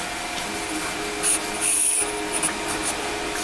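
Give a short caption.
Charcoal pencil sketching on drawing paper: light scratchy strokes.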